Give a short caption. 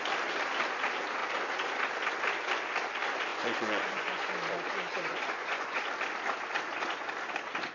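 Audience applauding steadily, a dense patter of many hands.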